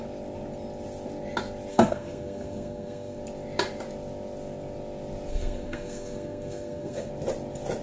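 A serving spoon clinking and scraping against the heavy-bottomed cooking pot now and then as the cooked biryani rice is scooped into a serving bowl, over a faint steady hum.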